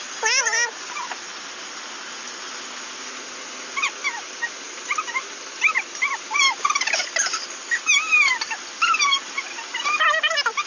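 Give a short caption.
A dog whimpering and whining in bouts of short, high-pitched cries that rise and fall.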